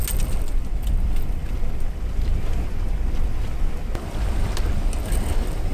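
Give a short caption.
Steady low rumble of a boat under way, mixed with wind on the microphone, with a few sharp clicks and knocks as a trolling rod and reel are handled and set in a rod holder.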